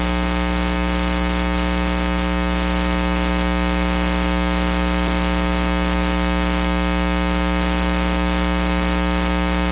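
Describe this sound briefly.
Steady electrical mains hum and buzz in the audio feed, a low drone with a stack of overtones that never changes. No ring or crowd sounds stand out.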